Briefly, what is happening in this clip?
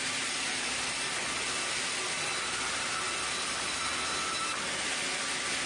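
Sawmill band saw cutting red meranti timber.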